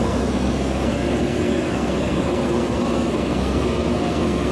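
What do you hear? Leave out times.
JCB backhoe loader's diesel engine running steadily as it works, a low even hum that swells and eases slightly.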